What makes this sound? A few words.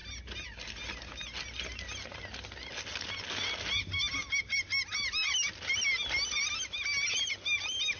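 gull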